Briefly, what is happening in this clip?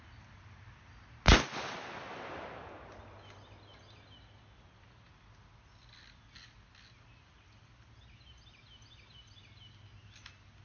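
Four rifle shots from a .308 Winchester Remington 700, heard from about 30 yards, each a sharp crack with a trailing echo.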